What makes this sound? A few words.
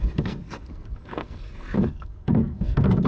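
kayak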